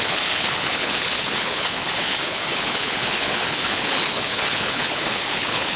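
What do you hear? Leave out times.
Angle grinder with a small cut-off wheel cutting through the steel wall of an old propane tank. It runs at a steady, very loud level with a high-pitched grinding.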